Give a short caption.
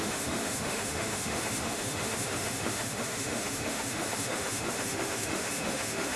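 Plastic bag making machine running at production speed: a steady mechanical hiss and whine with a fast, even clicking from its repeating cycle.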